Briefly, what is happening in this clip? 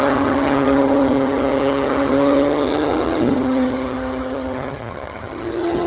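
High-performance supercars, a McLaren Senna among them, accelerating hard past on a race circuit. The engine note climbs through each gear and drops sharply at every upshift, over several passes.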